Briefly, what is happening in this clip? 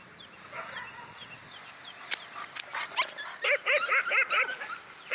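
Dog barking: a few single barks.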